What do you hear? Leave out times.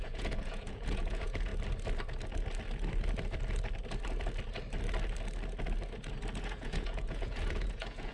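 Road bike rolling up a cobblestone climb: tyres and frame rattling and juddering over the setts, a continuous dense clatter over a low rumble. The bike-mounted camera picks up the shaking.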